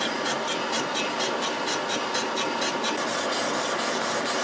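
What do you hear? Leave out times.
Milling machine turning an auto-feed boring head as its cutter skims the face of an aluminium air-cooled Volkswagen cylinder head.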